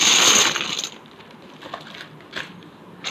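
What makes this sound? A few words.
game tiles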